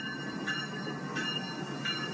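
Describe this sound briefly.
LEGO passenger train running on plastic track.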